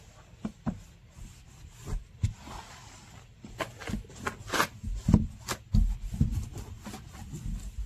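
A cloth being rubbed by hand over the painted rear panel of a Citroën 2CV: soft irregular rubbing and wiping strokes, broken by scattered light knocks and dull bumps.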